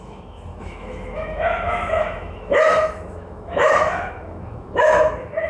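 A black dog barking three times, about a second apart, with softer whining sounds before and after the barks.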